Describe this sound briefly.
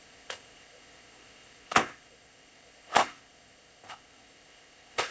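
A long knife chopping into a green bamboo pole.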